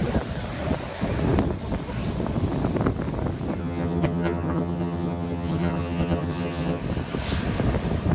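Wind buffeting the microphone in a fluctuating low rumble, over the steady running of a twin-turboprop airliner's engines.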